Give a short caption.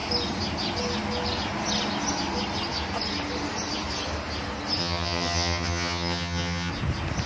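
Birds chirping continuously in the surrounding trees, with many short high calls.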